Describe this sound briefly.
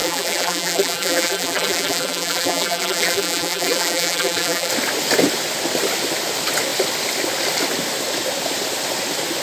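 River water rushing steadily over rocks.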